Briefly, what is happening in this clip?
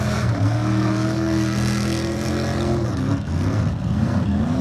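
Engines of lifted four-wheel-drive mud trucks revving hard as they drive through deep mud, the pitch climbing and falling again and again as the drivers work the throttle.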